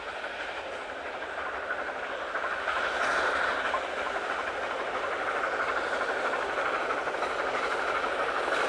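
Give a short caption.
Narrow-gauge steam train running past: the locomotive and its carriages make a steady rumble and clatter on the rails.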